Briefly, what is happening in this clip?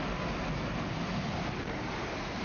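Express passenger trains running through a station at speed: a steady rush of wheel and air noise throughout.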